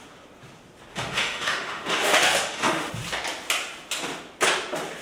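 A bag being handled and rummaged through on the floor: a run of rustling and scraping sounds starting about a second in, with several sharper scrapes near the end.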